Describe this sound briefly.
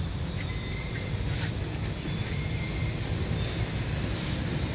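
Outdoor forest ambience: a steady high drone of insects over a low rumble, with a few faint short chirps and occasional small clicks.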